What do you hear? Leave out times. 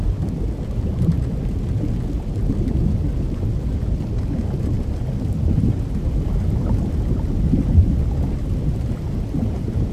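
Thunderstorm ambience.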